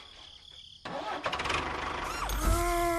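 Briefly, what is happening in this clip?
Engine running, likely a dubbed tractor engine effect.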